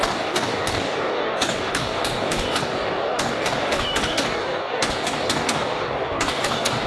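HK MR556A1, a 5.56 piston-driven semi-automatic rifle, fired in rapid strings of shots with short pauses between the strings as the shooter switches targets.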